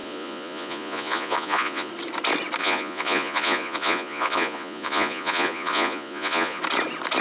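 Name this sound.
generator pull-start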